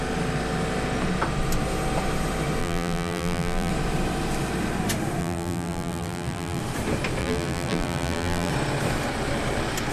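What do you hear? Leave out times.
Excavator's engine running steadily while the machine digs out the septic-tank hole.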